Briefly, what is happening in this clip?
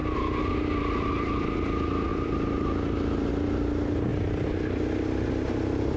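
Sodi RX8 kart's 390 cc four-stroke engine running hard on a lap, its pitch rising and falling a little with the throttle. A higher squeal comes and goes several times, the tyres sliding through corners.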